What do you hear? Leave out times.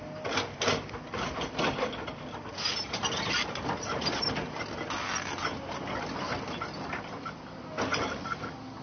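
Komatsu hydraulic excavator's diesel engine running steadily under load, with a higher whine that comes and goes as the boom and bucket move.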